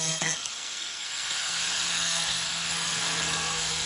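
Angle grinder with a thin cutoff wheel cutting through the metal wires of a cooling rack: a steady motor whine over a grinding hiss. The whine drops out for about a second, starting about half a second in, then comes back.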